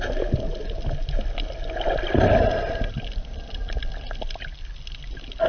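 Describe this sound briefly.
Underwater recording.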